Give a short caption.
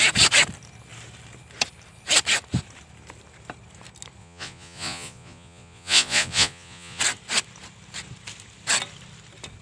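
Hand pruning saw cutting through a fig tree branch in runs of quick back-and-forth strokes.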